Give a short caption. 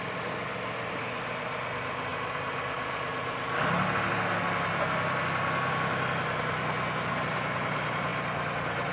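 John Deere 2955 tractor's six-cylinder diesel engine running steadily at idle. The sound grows gradually louder.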